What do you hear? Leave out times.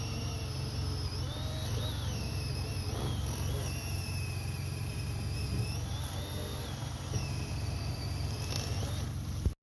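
Cordless chainsaw cutting deadfall limbs, its motor whine rising and falling in runs as it bites into the wood and frees up. Under it is the steady low hum of the jon boat's outboard motor.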